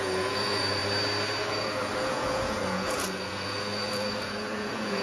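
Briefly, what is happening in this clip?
Eureka upright bagless vacuum cleaner running on a rug with a steady motor whine.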